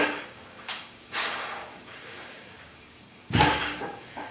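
Iron weight plates on a plumbing-pipe yoke squat bar, loaded to about 225 pounds, clanking down onto the floor as the bar is set down at the bottom of a rep: a loud clank at the start, a smaller knock, and another loud clank about three and a half seconds in. A rushing, hissing exhale falls between the clanks.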